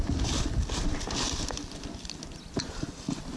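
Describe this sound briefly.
Footsteps and the rustling of tall grass and weeds as someone pushes through them, with scattered sharp clicks and knocks.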